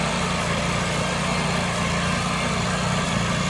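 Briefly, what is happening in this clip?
Walk-behind rice reaper's small engine running steadily as the machine cuts through standing rice.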